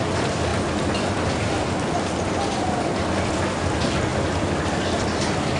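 Steady, even hiss of rain falling, with a few faint, short whistled notes over it.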